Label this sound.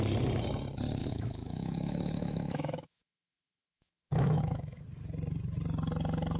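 tiger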